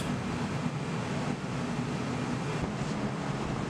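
Steady rushing roar of a gas forge's burner, running evenly while steel coupons heat inside.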